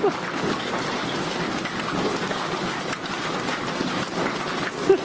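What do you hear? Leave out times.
Heavy rain mixed with hail pelting down: a dense, steady hiss peppered with many small ticks.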